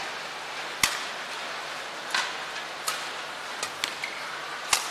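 Badminton rackets striking the shuttlecock in a rally: sharp cracks roughly a second apart, the loudest about a second in, over the steady hiss of the arena crowd.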